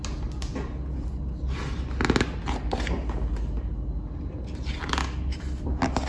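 Stiff pages of a hardback picture book being turned by hand: several faint paper rustles and flaps, the loudest about two seconds in, over a low steady hum.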